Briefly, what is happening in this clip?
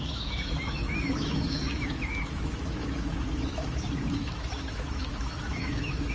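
Small birds chirping in short calls scattered throughout, over a steady low rumble of background noise.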